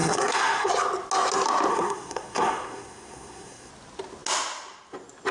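Plastic knocks and clicks as the black plastic dust bin of a Xiaomi Mi Robot Vacuum Mop 2S is handled and fitted back into its compartment on top of the robot. Three sharp snaps are spread through it, with a quieter stretch in the middle.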